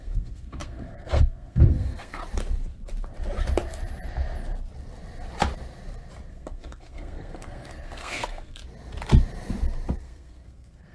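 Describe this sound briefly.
Gloved hands opening cardboard trading-card boxes and handling the foil-wrapped packs inside. Faint, irregular tearing, scraping and rustling with occasional light knocks.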